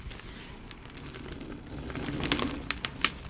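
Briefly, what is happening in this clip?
Hands pressing, scooping and dropping crushed chalk and cornstarch powder in a tray: soft swishing puffs that swell several times, with sharp little crackles of crunchy bits throughout.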